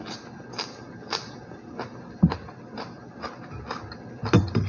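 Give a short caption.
Eating at the table: a metal spoon clinking and scraping in a stainless steel soup bowl, with chewing between. Many short clicks and clinks come irregularly, with a couple of low, dull sounds about a third and half way through.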